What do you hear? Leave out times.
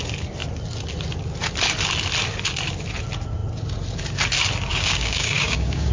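Soft, dusty concrete chunks crushed and crumbled by hand, gritty pieces and powder falling into a plastic mesh basket: dry crunching in repeated bursts with short pauses between squeezes.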